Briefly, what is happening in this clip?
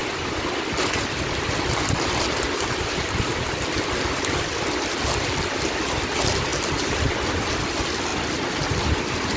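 Steady rushing background noise.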